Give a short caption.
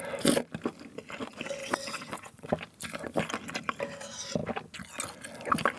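Close-miked eating sounds: spoonfuls of ramen broth slurped and swallowed, with a spoon scraping and tapping in the bowl as irregular clicks.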